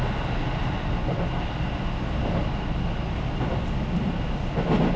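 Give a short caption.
Electric train running along the line, heard from inside the train: a steady low rumble with irregular clacks of the wheels over rail joints.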